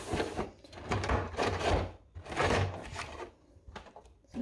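A cardboard cake box being opened by hand: its flaps and lid rustle and scrape in several short bursts.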